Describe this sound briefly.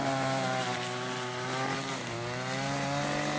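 Kawasaki TJ 35 E two-stroke brushcutter running at high speed while cutting through tall grass and weeds. Its pitch dips and recovers over and over as the cutting head bites into thick growth.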